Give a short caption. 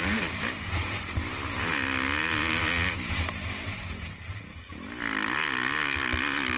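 Off-road motorcycle engine recorded from a camera on the bike, revving hard and repeatedly rising and falling in pitch as it accelerates and backs off along the track, with frequent knocks and rattles.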